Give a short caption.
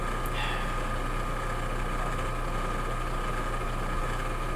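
A steady mechanical hum with several constant tones.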